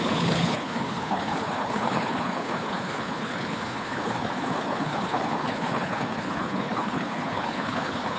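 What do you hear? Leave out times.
Road traffic noise: a steady rush of cars on the road.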